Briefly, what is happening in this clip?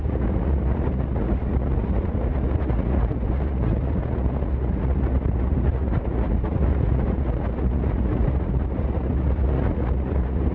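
Steady wind rush over the camera microphone of a Suzuki Bandit motorcycle under way, with the bike's inline-four engine running beneath it at a steady pace.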